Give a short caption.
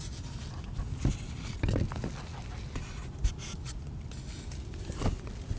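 A hand squeezing and pressing powder-dusted gym chalk blocks, dusted with baby powder and cornstarch, making a scatter of crisp crunches and soft scrapes.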